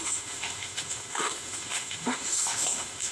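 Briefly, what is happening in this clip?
Oil sizzling in a steel kadai while fried goat brain pieces are scooped out with a slotted steel spoon. Several short sharp clinks and scrapes of the spoon against the pan.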